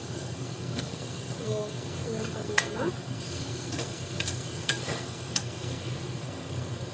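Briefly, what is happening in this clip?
A perforated steel ladle stirring and scraping sliced mushrooms and onions frying in oil in a metal pot.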